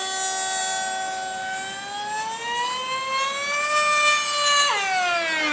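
Radio-controlled model airplane's motor and propeller whining overhead, the pitch sagging, slowly rising, then dropping sharply about five seconds in.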